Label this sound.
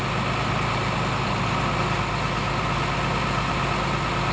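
fire engine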